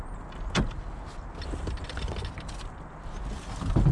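Knocks and clatter of gear being handled in an aluminium boat: a sharp click about three quarters of a second in, small scattered clicks, and heavy hollow thumps against the hull near the end.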